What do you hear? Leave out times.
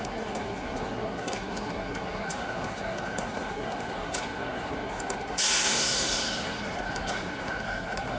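EMD GP40PH-2 diesel locomotive's turbocharged V16 engine idling steadily.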